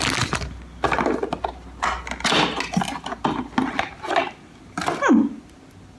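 A small cardboard perfume box being opened by hand and the glass bottle taken out: a rustle of packaging, then a run of separate clicks, taps and scrapes of cardboard and glass, ending with a short falling squeak.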